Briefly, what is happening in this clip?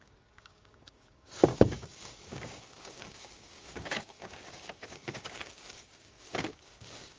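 Metal hand tools and sockets clinking and knocking as they are handled.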